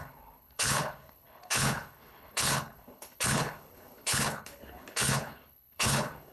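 CYMA Platinum SLR AK-105 electric airsoft gun firing single shots into a chronograph, nine sharp shots at a steady pace of about one a second. Each shot is the gearbox cycling and the 0.2 g BB leaving at about 342 fps.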